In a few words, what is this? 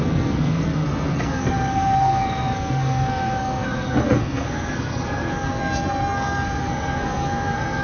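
truck engine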